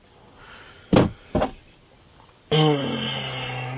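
Two sharp knocks about half a second apart, then a drawn-out low pitched tone, like a creak or a hummed note, lasting more than a second.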